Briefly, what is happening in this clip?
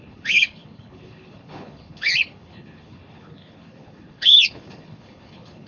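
Cockatiel calling.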